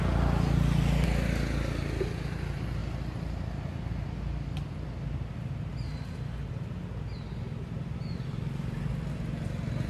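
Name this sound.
vehicle engine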